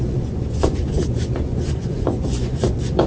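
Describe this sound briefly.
Crochet hook and super bulky yarn being worked by hand through a puff stitch: faint rustling and rubbing of yarn over the hook.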